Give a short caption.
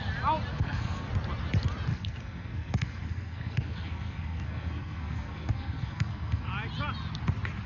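Volleyball rally on grass: repeated sharp slaps of hands and forearms on the ball.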